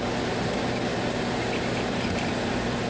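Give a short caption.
Steady low hum of an egg incubator, with faint, scattered high peeps from a duckling hatching out of its egg.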